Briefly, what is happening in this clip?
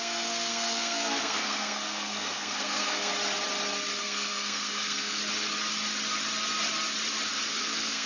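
A 7.5 kW three-phase electric hammer mill with its blower running, grinding wood chips to fine sawdust through a 3 mm screen. It makes a loud, steady rushing whine with several humming tones that shift slightly in pitch a few times.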